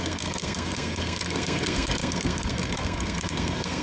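Wood fire crackling in a barbecue brazier, with sharp, irregular pops several times a second.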